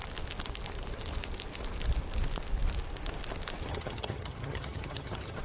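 Wind rumbling on the microphone and raindrops hitting it during a ride in the rain. There is a constant low rumble, with many sharp clicks scattered throughout.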